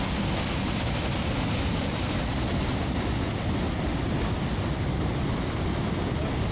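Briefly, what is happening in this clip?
Floodwater rushing in a steady torrent down the concrete drop walls of an overflowing drainage ditch.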